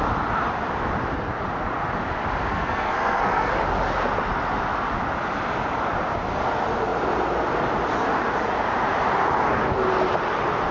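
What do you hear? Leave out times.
Steady road traffic noise from lorries and cars passing on a dual carriageway.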